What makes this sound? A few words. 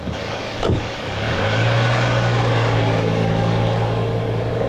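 car engine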